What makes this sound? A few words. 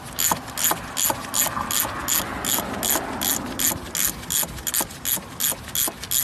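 ratchet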